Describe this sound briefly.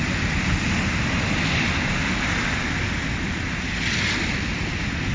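Rough sea surf breaking and washing over a rocky shore, with wind buffeting the microphone as a steady low rumble.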